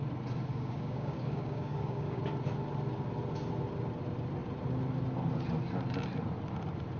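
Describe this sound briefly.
Nissan Diesel KL-UA452MAN city bus's diesel engine running with a steady hum.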